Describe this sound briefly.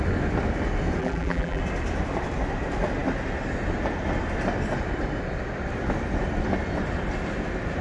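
Freight wagons of a long freight train rolling past close by.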